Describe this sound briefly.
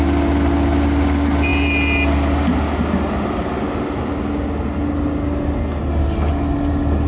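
Kobelco SK120-1 excavator's diesel engine running through a loading cycle, its low note dropping and returning as the load on the hydraulics changes.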